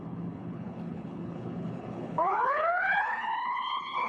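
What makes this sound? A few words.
siren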